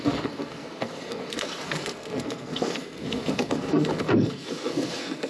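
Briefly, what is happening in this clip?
Canoe paddle strokes: water splashing and dripping off the blade in irregular bursts.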